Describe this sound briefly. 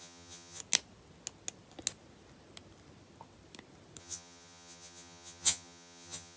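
Small, sharp metallic clicks of a lock pick working the pins inside a Master Lock 410 lockout padlock held under a tension wrench. They come at irregular intervals.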